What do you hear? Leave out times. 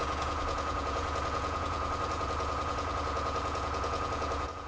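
Electric sewing machine stitching a quarter-inch seam along a fabric square.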